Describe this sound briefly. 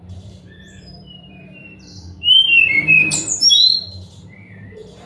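Caged SRDC (sikatan rimba dada coklat, a jungle flycatcher) singing: scattered soft chirps.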